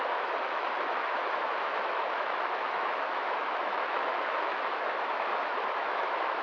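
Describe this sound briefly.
Shallow, fast-flowing stream rushing over stones: a steady, even rush of water.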